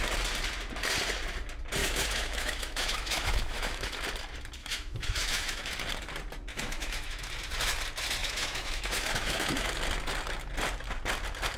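Aluminium foil crinkling as it is folded and pressed by hand around a rack of ribs, a continuous crackle with frequent sharp snaps.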